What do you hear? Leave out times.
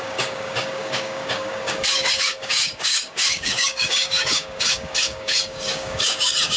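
Flat hand file scraping along the edge of a spring-steel knife blade in quick back-and-forth strokes, filing in the edge bevel.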